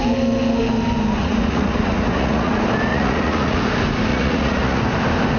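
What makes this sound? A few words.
drone motors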